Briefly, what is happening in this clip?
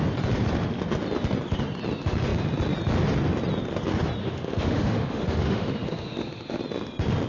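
Mascletà barrage: masclet firecrackers strung on cords exploding in a rapid, unbroken volley, like machine-gun fire, with repeated falling whistles over the bangs.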